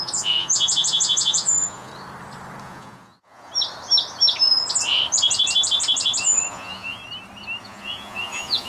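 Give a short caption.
Field recording of songbirds singing: repeated chirped phrases and fast high trills.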